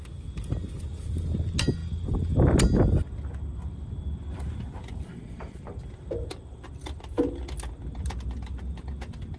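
Metal tool clinks and clicks as a wrench is worked on the bearing-cap bolts of a new Spicer U-joint on a truck driveshaft, with a louder handling noise about two and a half seconds in, then a grease gun worked on the joint's grease fitting. A steady low rumble runs underneath.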